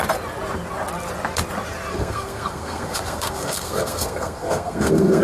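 Fish-cleaning sounds at a fish market: a knife knocking sharply on the cutting table twice and ticking lightly, over a steady background hubbub that grows louder near the end.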